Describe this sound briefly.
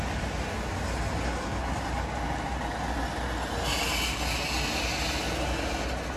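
Freight train tank cars rolling slowly past, a steady rumble and clatter of steel wheels on the rails.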